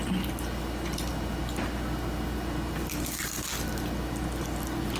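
Hard taco shell crunching as it is bitten into: one short, faint crackle a little after three seconds.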